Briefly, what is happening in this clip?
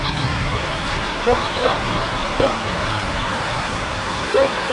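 Outdoor ambience.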